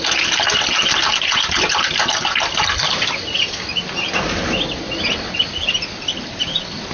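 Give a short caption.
Newly hatched ducklings peeping in many short, high chirps.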